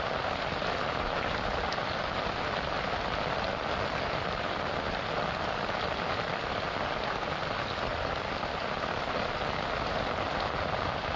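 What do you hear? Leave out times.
Steady rain falling on a river's surface, an even hiss of drops with no breaks or changes.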